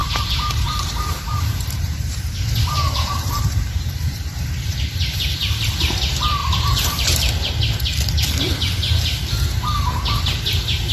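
Forest ambience: a bird repeating a short call roughly every three seconds, starting with a run of several quick notes. A fast, high, pulsing trill comes and goes behind it over a steady low rumble.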